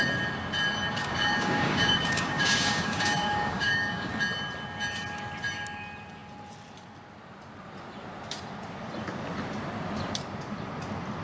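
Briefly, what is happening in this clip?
Diesel switcher locomotives rumbling as they roll slowly through a rail yard with freight cars.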